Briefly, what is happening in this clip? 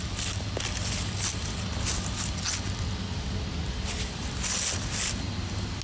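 A steady low rumble of outdoor background noise.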